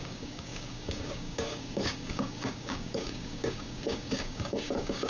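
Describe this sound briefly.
Wooden spoon stirring damp, milk-soaked panko breadcrumbs around a stainless steel mixing bowl.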